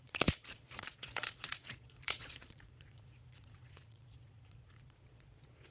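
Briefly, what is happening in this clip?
Hands stretching and squishing sticky slime mixed with glitter and sequins: irregular wet crackles, pops and crunches.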